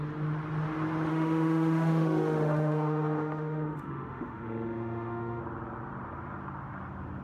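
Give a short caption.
Supercharged 3.0-litre V6 of a 2014 Audi S4 with an AWE Touring exhaust, accelerating hard past.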